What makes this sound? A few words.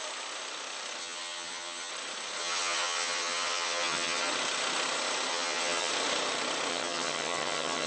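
bandsaw mill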